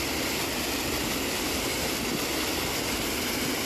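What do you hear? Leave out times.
Steady rush of a fast-flowing, snow-fed mountain creek, an even unbroken roar of water.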